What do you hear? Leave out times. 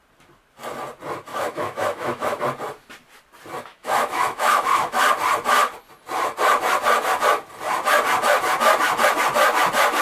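Hand saw cutting through a wooden board, a rhythmic rasp on each back-and-forth stroke.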